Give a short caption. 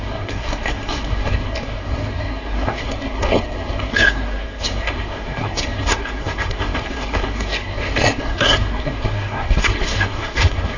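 Close-miked eating: a metal spoon clinking and scraping against a stone mortar, with wet chewing and lip smacks of fried tofu in spicy sauce.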